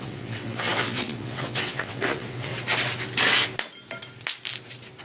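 A hammer strikes a steel pitcher held on the edge of a Portland stone block about four seconds in: one sharp, ringing metallic clink as a piece of stone is pitched off along the chamfer line, followed by a few lighter clicks.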